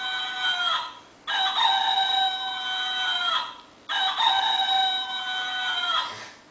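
Rooster crowing three times, each crow a long held call of about two seconds that drops in pitch at its end.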